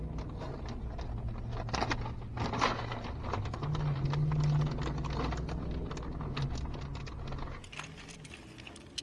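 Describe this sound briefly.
Scattered light clicks and rattles of a plastic dashboard climate-control panel and its small bulb sockets being handled and twisted.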